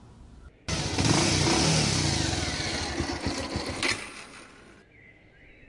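A motor vehicle passing close by: a loud rushing noise with a low engine tone that starts abruptly about half a second in, fades away, and is cut off suddenly near the end.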